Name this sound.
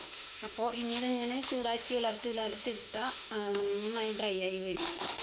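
frying food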